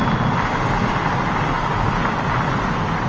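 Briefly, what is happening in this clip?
Volvo Recharge concept car driving at speed: a steady rush of tyre and wind noise with no engine note.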